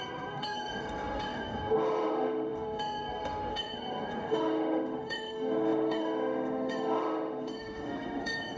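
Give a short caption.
EMD GP9M diesel locomotive approaching with its bell ringing steadily.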